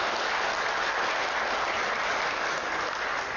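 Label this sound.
audience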